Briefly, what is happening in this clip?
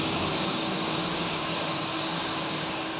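Cabin noise of a BKM 321 trolleybus under way.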